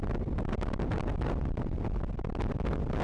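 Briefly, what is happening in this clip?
Heavy storm surf from a nor'easter, with waves breaking and foaming wash pouring over the beach, under strong wind buffeting the microphone.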